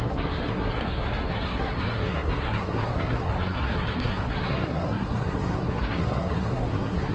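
Steady wind rush buffeting the microphone over the low rumble of a moving vehicle, unbroken throughout.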